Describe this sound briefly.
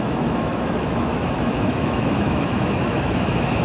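N700-series shinkansen pulling out of the station, its running noise a steady rumble that grows slowly louder as the train picks up speed past the platform.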